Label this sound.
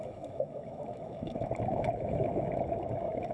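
scuba bubbles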